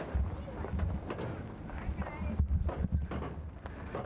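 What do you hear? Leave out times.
Truck engine running under tow load.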